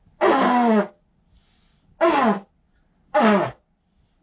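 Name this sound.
horn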